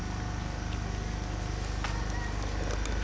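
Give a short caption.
A steady low mechanical rumble with a few faint steady tones, like a motor or engine running, broken by a handful of scattered light clicks.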